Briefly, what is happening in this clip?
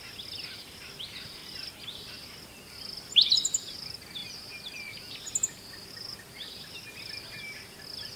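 Insect chorus with a rapid, steady pulsing trill, and several wild birds calling over it.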